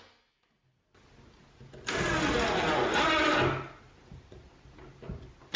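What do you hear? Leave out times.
DeWalt cordless drill driving screws through a steel L-bracket into a wall stud. It gives two short bursts.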